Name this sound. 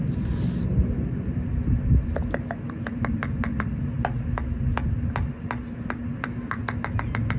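cat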